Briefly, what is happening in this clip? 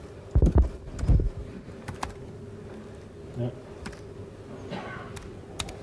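Laptop keyboard keys pressed one at a time, sharp scattered clicks, over a steady low hum in the room.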